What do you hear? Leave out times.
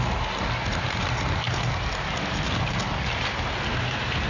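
00 gauge model train running along the track, heard from a camera riding on it: a steady low rumble with irregular sharp clicks and rattles from the wheels on the rails.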